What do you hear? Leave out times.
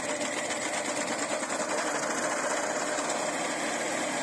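The small petrol engine of an ARPAL branch chipper runs steadily under load while long branches are fed into its chute and cut. Its low tone shifts a few times along the way.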